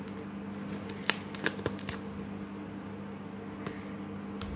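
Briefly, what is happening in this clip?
A Pokémon card booster pack wrapper being torn open and crinkled by hand.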